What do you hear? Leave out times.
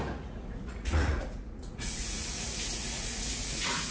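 Dishes clinking as they are handled at a stainless steel kitchen sink.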